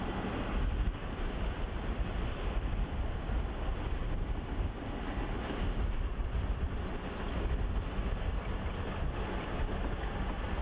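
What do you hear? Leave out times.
Diesel engine of a Shantui ME315 crawler excavator running steadily under load as it digs and loads dirt.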